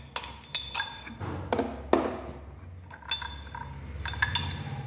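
Small glass cups and miniature bottles clinking together as they are handled in a model truck's bar compartment: about a dozen irregular light clinks, each with a brief high ring.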